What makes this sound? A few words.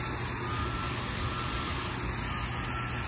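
hose nozzle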